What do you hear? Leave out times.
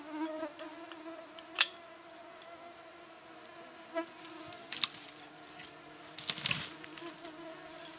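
Flying insects buzzing around, a steady drone that wavers slightly in pitch, with scattered rustles and sharp clicks throughout.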